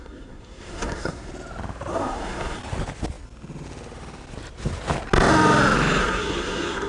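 Sounds of a self-defense takedown on foam mats: a few sharp slaps and scuffs of strikes and grabs, then a loud thud about five seconds in as a man is thrown to the mat. A noisy trail follows the thud and fades over about two seconds.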